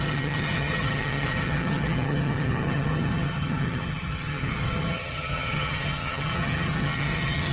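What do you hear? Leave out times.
Peugeot Fox 49cc two-stroke moped engine running flat out on a race circuit, heard from on board.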